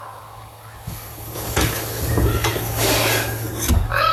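Common ravens calling: a faint croak at the start and a louder one about four seconds in, over rustling and small knocks close to the microphone.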